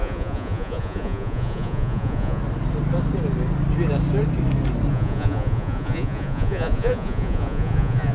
Heraklion Yacht Port - french tourists
a group of french tourists bargaining for sponges with a greek sea fisherman. they are very interested to purchase his items but no deal is done.